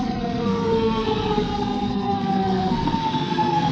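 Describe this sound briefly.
A DB Regio electric multiple unit passing close along the platform. Its traction drive whines in several tones that fall slowly and steadily in pitch as the train slows, over the rumble of wheels on rail, with a few faint clicks.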